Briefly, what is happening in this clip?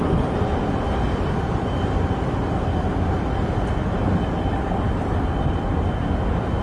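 Harbour ambience.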